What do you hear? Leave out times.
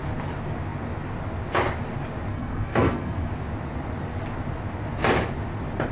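A long, heavy kitchen knife chopping raw chicken breast into pieces on a wooden chopping board: six sharp chops at uneven intervals.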